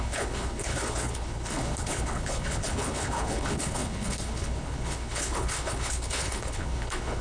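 Brown paper mailing bag being cut and torn open by hand, giving irregular crinkling and sharp clicks and snips.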